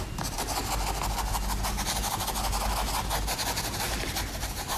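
Paintbrush bristles scratching over a stretched canvas as acrylic paint is brushed on: faint, quick, repeated strokes.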